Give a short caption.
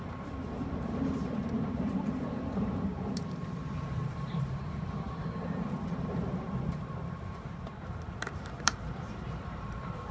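Cabin noise inside a running Keihan limited express electric train.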